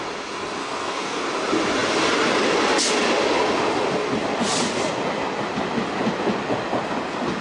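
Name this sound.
train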